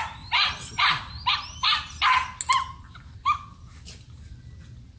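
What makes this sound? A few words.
dog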